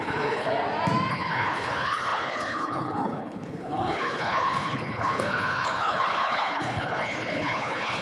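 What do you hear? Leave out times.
Volleyball rally on a hardwood gym court: the ball being struck and hitting the floor in sharp knocks, under a steady mix of players' and spectators' shouts and cheers, echoing in the large hall.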